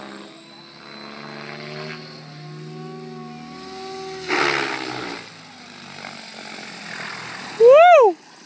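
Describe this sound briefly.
Align T-Rex 700E Pro DFC electric RC helicopter in flight: main rotor thrum and the high whine of its brushless motor, fading as it comes down.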